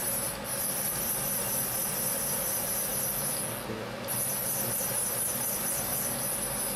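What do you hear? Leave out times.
CNC milling machine running with a steady hum.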